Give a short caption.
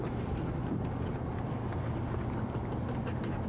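A dog panting steadily, with light scattered clicks of its claws on a metal mesh deck.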